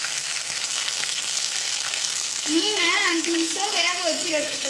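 Marinated kolakendai fish pieces deep-frying in hot oil in a pan, a steady sizzling hiss of bubbling oil. From about halfway through, a voice rising and falling in pitch sounds over the sizzle.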